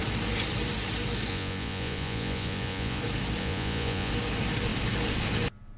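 Shoe-repair finishing machine running, its motor humming and its spinning wheels and brushes hissing as a boot's sole is held against them. The sound stops abruptly about five and a half seconds in.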